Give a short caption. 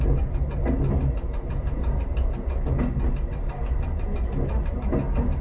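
Diesel railcar engine running steadily as the train rolls along the track: a continuous low rumble with a fast, even pulse.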